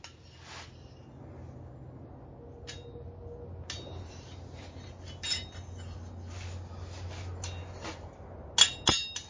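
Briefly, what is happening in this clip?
Hand hammer striking a punch through hot steel on an anvil, punching a hanging hole in a spoon handle.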